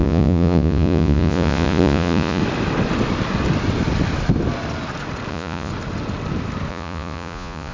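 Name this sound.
wind noise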